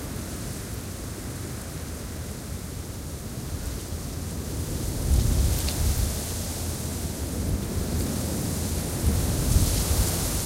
Field ambience 02
Open plough field, wind and noise of dry grass.